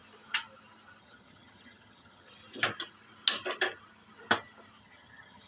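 Scattered sharp clicks and light metal clinks from handling at a gas stove and a steel mixing bowl, about half a dozen of them, bunched together about three seconds in.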